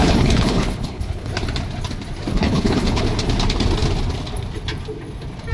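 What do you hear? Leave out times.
Pigeons' wings flapping and clattering as the birds take off and flutter around inside a wire loft. It comes in two bursts.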